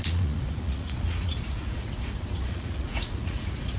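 A few faint clicks of thin plywood puzzle parts and pliers being handled while fitting pieces together, over a low steady hum.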